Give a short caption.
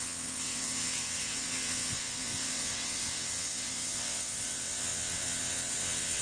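Handheld hot-air plastic welder blowing a steady hiss while heat-welding the flange of a TPO pipe flashing to TPO roofing membrane, with a low hum that comes and goes.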